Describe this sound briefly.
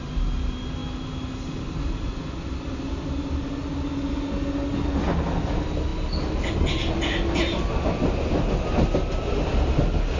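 Hanshin 5001-series 'Jet Car' electric commuter train running and picking up speed: a motor and gear whine rising slowly in pitch over the rumble of the wheels.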